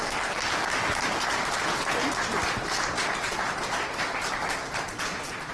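Audience applauding, a dense patter of many hands clapping that fades out near the end.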